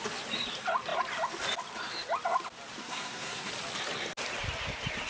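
Outdoor ambience with a steady hiss, broken by a few short, high chirping animal calls in two small clusters about a second and a half apart.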